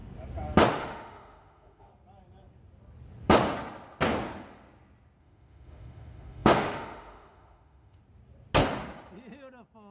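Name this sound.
gunshot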